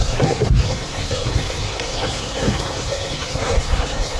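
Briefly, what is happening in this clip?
Small waves lapping and splashing against the hull of a small boat.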